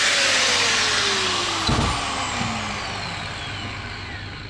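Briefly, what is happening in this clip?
Angle grinder with a cutting disc cutting through the steel shell of a fridge compressor.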